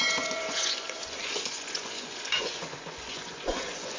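Chopped onion sizzling in sunflower oil in a kazan while a wooden spatula stirs it, with several scraping strokes against the pot. The onion is being sautéed until golden. A brief ringing tone sounds in the first second.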